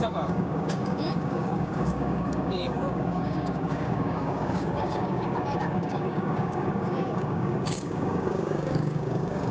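An engine running steadily, with voices in the background.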